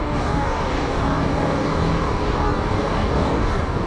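Motorcycle running at a steady highway cruise, heard from the rider's seat: a steady engine drone under dense wind and road rumble.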